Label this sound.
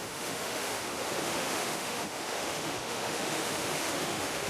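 wind and waves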